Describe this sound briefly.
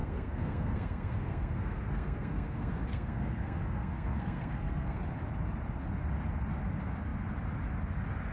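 Steady street traffic noise from passing cars and heavy vehicles.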